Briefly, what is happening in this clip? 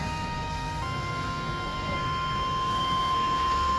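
Nike Adapt BB self-lacing shoe's lacing motor whining steadily as it pulls the laces tight.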